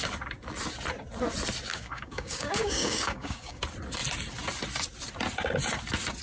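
Rustling and scattered light clicks from small makeup items, such as a lip liner pencil, being handled close to the microphone.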